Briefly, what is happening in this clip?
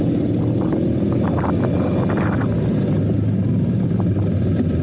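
Motorcycle running steadily at road speed, its engine a continuous low drone.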